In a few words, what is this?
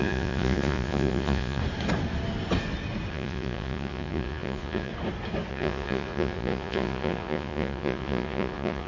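steam locomotive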